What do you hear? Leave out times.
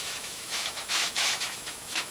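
Puppies scuffling about on bedding: irregular scratchy rustles of fabric and paper and light clicks of claws.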